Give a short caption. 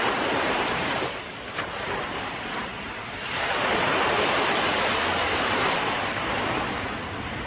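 Ocean waves breaking and washing back.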